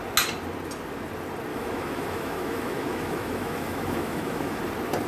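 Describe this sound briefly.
Masala paste sizzling steadily in oil and butter in a frying pan.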